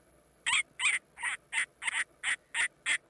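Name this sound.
goat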